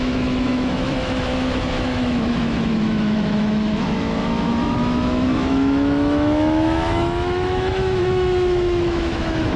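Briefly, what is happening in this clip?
Suzuki GSX-R sportbike's inline-four engine heard from onboard at speed, its pitch climbing under throttle and falling away on braking and into corners, several times over, with heavy wind rush.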